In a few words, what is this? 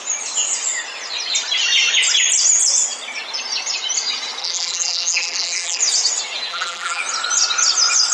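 spoon stirring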